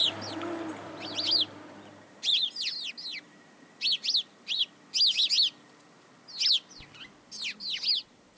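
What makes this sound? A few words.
bird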